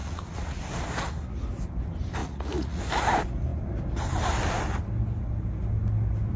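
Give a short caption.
Scratchy rustling and rubbing of a hand on a cat's fur and the fabric sofa cushion as the tail is handled.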